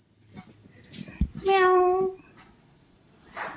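A pet dog whining once, a short whine held at one pitch about two seconds in.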